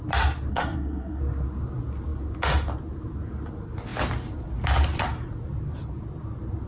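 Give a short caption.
Quickle Wiper dry floor mop clacking and tapping on a wooden floor: several sharp knocks at irregular intervals.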